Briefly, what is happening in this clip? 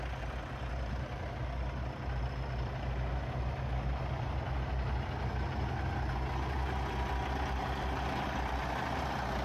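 Kenworth T680 semi truck's diesel engine idling steadily, with a low, even hum.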